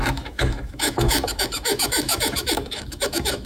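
Handling noise of a rubber drive belt being worked onto the motor pulley of a vintage Kenmore sewing machine: irregular clicks and rubbing, loudest about a second in.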